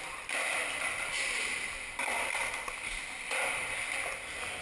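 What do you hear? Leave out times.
Skateboard wheels rolling on concrete, with a few sharp clacks of the board striking the ground.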